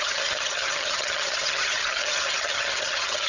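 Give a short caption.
Steady, even rushing of water, with no distinct drops, splashes or changes.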